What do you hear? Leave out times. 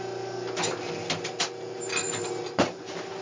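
Automatic clay-target trap machine humming steadily.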